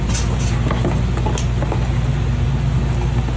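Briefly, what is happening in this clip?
A paper gift bag and a cardboard box being handled on a desk: soft rustling with scattered sharp taps and knocks.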